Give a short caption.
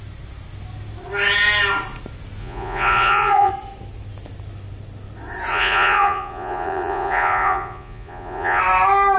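Cat meowing over and over.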